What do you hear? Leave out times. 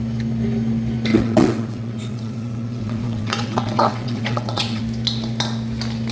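Bare hands mixing chunks of goat meat with green seasoning paste in a stainless steel bowl.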